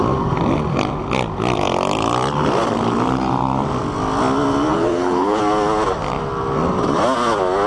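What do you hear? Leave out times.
Dirt bike engine, heard from on board, revving up and falling off again and again as it is ridden round a motocross track, with wind noise over it.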